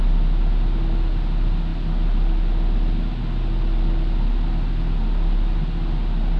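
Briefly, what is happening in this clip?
A 2000 Toyota 4Runner idling through a Flowmaster Super 40 series muffler: a steady, low exhaust drone that holds even.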